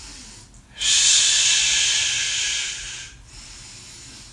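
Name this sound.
breathing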